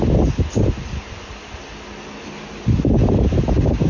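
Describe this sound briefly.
Baby monkey sucking milk from a baby bottle: two bouts of rapid, muffled low sucking sounds.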